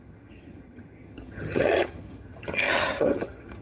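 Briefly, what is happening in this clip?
Heavy, rasping breaths hissed in and out through the mouth, a reaction to the burn of a very hot chili chip, with a few short knocks and clunks from handling a plastic milk jug.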